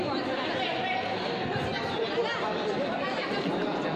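Crowd chatter: many voices talking and calling out at once, overlapping so that no single speaker stands out.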